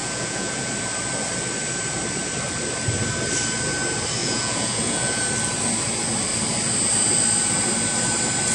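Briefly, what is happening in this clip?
A Suntech textile machine running under test.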